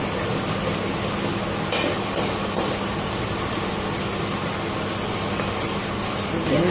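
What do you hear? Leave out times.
Wooden spatula stirring thick masoor dal in a frying pan, with a steady simmering sizzle.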